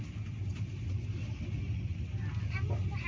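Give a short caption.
Mandovi Express passenger coach running at speed, heard from inside: a steady low rumble of the wheels on the rails, with people talking in the carriage.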